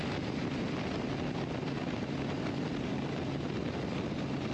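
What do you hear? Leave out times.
Harley-Davidson Iron 883 Sportster's air-cooled V-twin running through Vance & Hines exhaust, cruising at a steady highway speed of about 53 mph.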